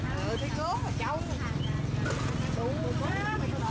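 People talking over a steady low mechanical drone, with a brief sharp rustle a little past halfway.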